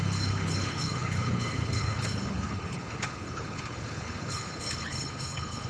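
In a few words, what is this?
truck engine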